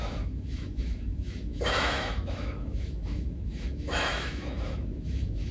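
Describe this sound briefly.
A man breathing hard from exertion during resistance-band side bends.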